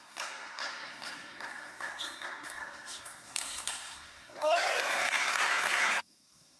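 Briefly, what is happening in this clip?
Table tennis rally: a plastic ball clicking back and forth off the bats and table.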